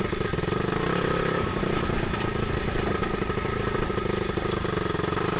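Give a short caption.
Dirt bike engine revving up and down as the throttle is opened and eased off over and over while riding a rough trail.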